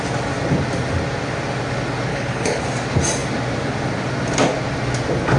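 Butcher's knife cutting through a side of pork on a steel table, with a few sharp knocks and clicks over a steady low hum.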